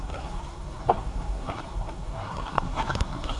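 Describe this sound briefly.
Footsteps on a cobblestone path, heard as scattered sharp clicks over a steady low rumble on the microphone.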